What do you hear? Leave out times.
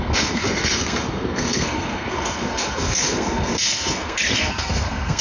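Stainless steel dish rack frame clinking and rattling as its rails and shelves are handled and fitted together.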